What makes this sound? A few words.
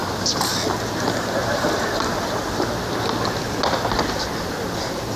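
tennis rally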